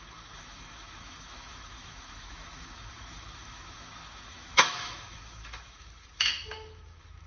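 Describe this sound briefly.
Metal spatula scraping and knocking against a metal wok in about a dozen quick strokes, stir-frying beef and vegetables over a sizzle.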